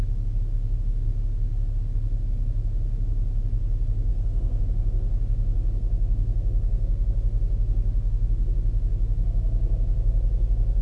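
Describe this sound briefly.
BMW F90 M5's twin-turbo V8 idling through a Capristo valved exhaust with the valves open: a steady low rumble.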